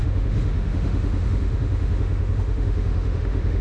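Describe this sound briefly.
Off-road vehicle engine running steadily under way.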